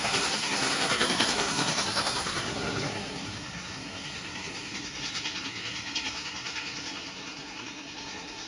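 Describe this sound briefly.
Steam-hauled heritage passenger train passing close by.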